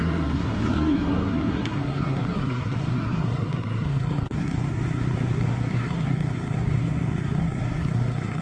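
ATV engine running steadily as the quad rides along a dirt trail, with a brief dropout about four seconds in.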